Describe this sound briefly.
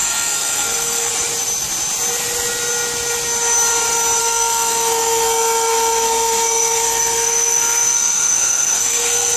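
Router spindle on an MPCNC machine running at speed while its 1/4" end mill cuts a pocket in iroko hardwood, taking a 10 mm deep cut with 1 mm step-over. It makes a steady high whine with several tones that shift slightly in pitch as the cut goes on.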